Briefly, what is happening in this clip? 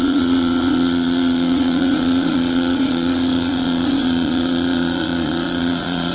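Gas-engine street pickup truck pulling a weight-transfer sled.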